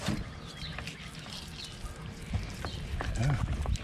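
Knife and gloved hands working through a large blue catfish on a cutting board: scattered small clicks, scrapes and knocks, with a short low grunt-like voice sound near the end.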